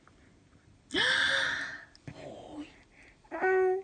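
Five-month-old baby vocalizing: a breathy, rising squeal about a second in, then a short, steady cooing note near the end.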